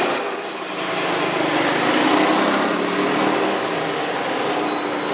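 Street traffic: a steady hum of passing vehicles and engines, with a few faint brief high squeaks.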